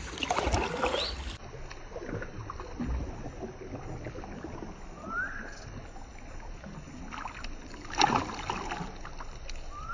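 Soft water sounds of paddling a kayak on a slow river: light splashes, drips and knocks of the paddle, with a brief flurry of sharper splashes near the middle. A short rising chirp is heard twice, about halfway through and again near the end.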